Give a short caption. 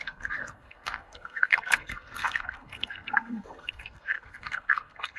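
River water splashing and sloshing close to the microphone, with a low rumble.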